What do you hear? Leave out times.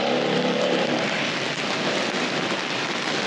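Light rain falling steadily on wet pavement, with scattered small drip ticks.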